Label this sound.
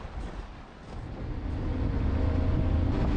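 motorcycle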